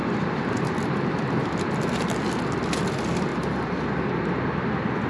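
Steady cabin noise of an Airbus A320 airliner in flight, an even rush of air and engine hum, with a few faint rustles from a plastic food wrapper being handled.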